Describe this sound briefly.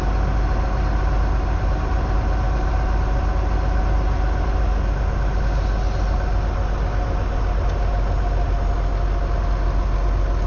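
A heavy truck's diesel engine drones steadily under way over a constant low road rumble. Its pitch shifts slightly now and then.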